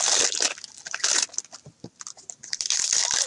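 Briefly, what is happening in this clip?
Foil wrapper of an Upper Deck hockey card pack crinkling and tearing as it is opened by hand. The rustling comes in two spells, with a short burst between them.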